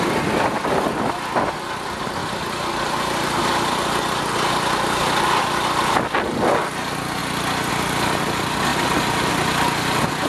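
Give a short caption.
Small single-engine riding lawn tractor running steadily while being driven, its engine note continuous throughout.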